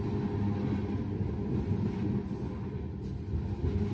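Freight train of tank cars rolling past on the adjacent track: a steady, loud rumble of wheels and cars.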